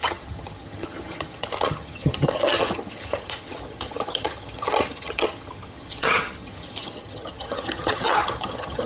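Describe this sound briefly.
Screwdriver and small parts clicking and clattering against the plastic shell and the controller housing of a Gotway MTen3 electric unicycle being taken apart: irregular light clinks.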